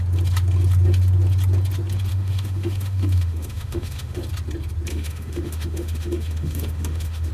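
Light metallic clicking and scraping as a nut is turned back off the threaded front strut rod by hand, over a steady low hum that eases off about three seconds in.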